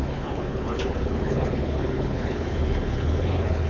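Steady low rumble of street traffic with indistinct voices around, and one short sharp click about a second in.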